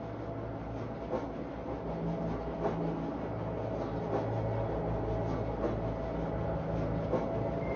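Train running along the track, its wheels clicking over rail joints about every second and a half over a steady running hum.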